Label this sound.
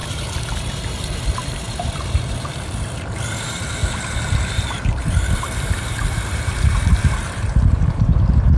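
toy boat motor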